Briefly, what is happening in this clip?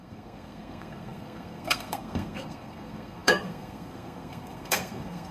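Stainless steel kitchenware clanking: a ladle, a mesh strainer and a saucepan knock against one another and are set down, giving about six sharp clinks with short ringing.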